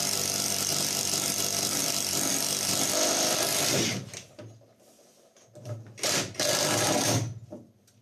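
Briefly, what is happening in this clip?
Catpower 4226 cordless impact wrench hammering steadily as it drives a 30 mm self-cut bit into a wooden beam.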